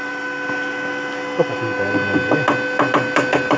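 A hammer tapping steel in a quick run of about seven or eight sharp metallic knocks, beginning about two and a half seconds in, over a steady electrical hum.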